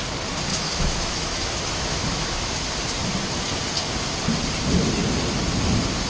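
Steady rain falling, with a low rumble of thunder swelling about four and a half seconds in. A few faint ticks of drops sound over the rain.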